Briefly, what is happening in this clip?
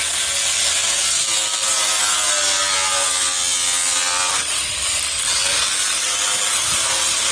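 Electric power sander running against the yacht's surface, its pitch wavering as pressure changes.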